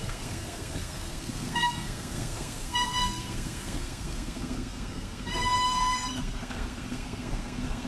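A steam whistle toots three times: two short blasts, then a longer one, all at the same pitch. A steady low rumble of running steam engines sits underneath.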